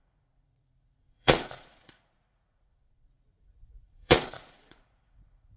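Two shots from an AR-15-style rifle, about three seconds apart, each followed by a short echo trailing off.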